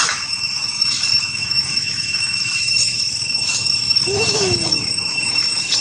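Insects keep up a steady, high-pitched drone, with a few faint clicks. About four seconds in comes one short, low sound that rises and then falls.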